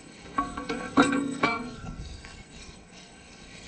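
A few sharp metallic clanks, bunched between about half a second and two seconds in, each leaving a brief ringing tone as metal parts knock together.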